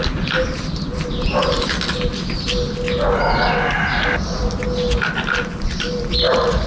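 Two kittens eating wet cat food from a foam tray: wet chewing and smacking clicks throughout, with short animal vocal sounds about one, three and six seconds in.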